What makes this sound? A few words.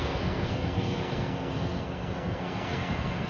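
engine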